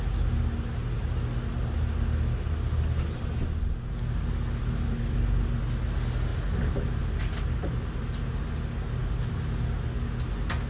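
Air compressor running with a steady low hum, with a few short hisses near the end.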